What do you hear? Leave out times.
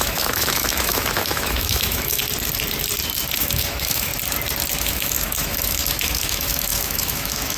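Heavy rain falling, many separate drops ticking close by over a steady hiss, with a low rumble underneath.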